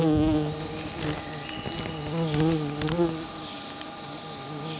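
A small insect's wings buzzing as it hovers and flies about a flower: a steady hum that wavers in pitch as it moves, loudest about half a second in and again near three seconds.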